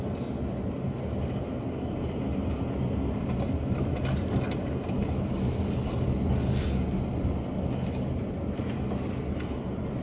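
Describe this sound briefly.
A car's interior while driving slowly: a steady low engine and road hum, with scattered light clicks and rattles inside the car.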